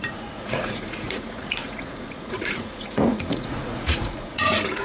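Liquid dripping from sliced cucumbers and onions draining in a strainer into a stainless steel sink: scattered sharp drips and ticks over a faint trickle.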